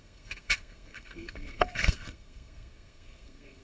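Sharp knocks and clicks of a handheld GoPro camera being handled, three of them in the first two and a half seconds, with a brief voice between them.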